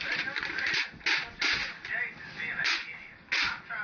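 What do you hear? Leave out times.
Paper being handled and rustled close to the microphone: a run of sharp crackling snaps at uneven intervals, about seven loud ones spread through.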